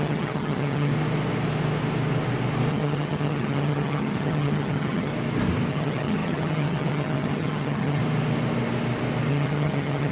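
Steady mechanical hum in the background, with a single knock about five and a half seconds in as a gloved hand works at the stainless-steel band saw's wheel.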